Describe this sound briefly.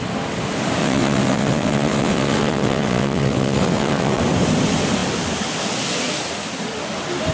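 Ocean surf surging and breaking into a rocky blowhole inlet.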